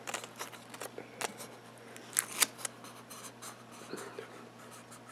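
Clear Scotch tape handled and pressed down by hand: scattered soft ticks and rustles, with a couple of sharper crackles about two and a half seconds in.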